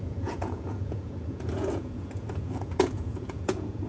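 Plastic video case handled and turned over in the hands: a few light clicks and knocks, the sharpest about three seconds in, with a brief rustle a little before it.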